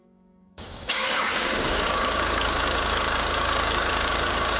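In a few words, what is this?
car engine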